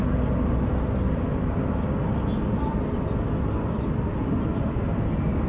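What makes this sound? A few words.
traffic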